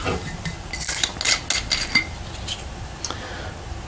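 Glass liquor bottles being handled on a tabletop: faint clicks and clinks, with a quick run of sharp clicks about a second in and two more later.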